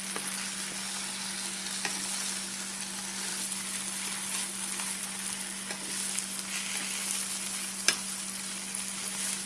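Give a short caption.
Egg omelet frying in butter in a Bialetti Aeternum nonstick ceramic sauté pan, a steady sizzle. A few sharp knocks sound over it.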